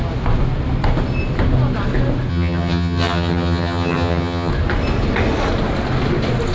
民雄火車站, Chiayi County - Walking at the station
Walking at the station, lunar New Year, From the station platform through the hall to the exit direction
Binaural recordings, Sony PCM D100+ Soundman OKM II
Minxiong Township, 民雄火車站, 15 February 2018